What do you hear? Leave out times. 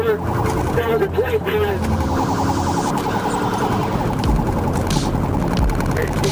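Police patrol car siren sounding a fast, rapidly repeating warble during a pursuit, picked up by the cruiser's dashcam over the car's engine.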